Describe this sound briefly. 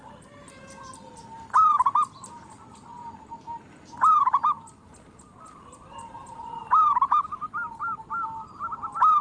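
Zebra dove (perkutut) singing its rolling, trilled coo over and over.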